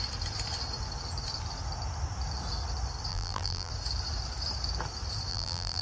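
Steady high-pitched chirring of insects, with a low rumble underneath and a few faint clicks.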